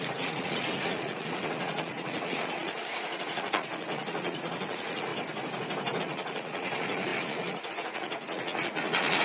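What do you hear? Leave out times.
Roller coaster car climbing a vertical lift hill.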